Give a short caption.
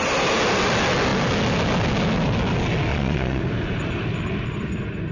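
Jet airliner flying past.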